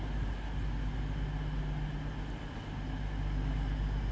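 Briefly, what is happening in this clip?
Diesel engines of an EMR Intercity train idling at the platform: a steady low rumble and hum.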